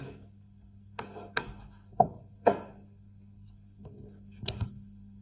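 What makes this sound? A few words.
knocks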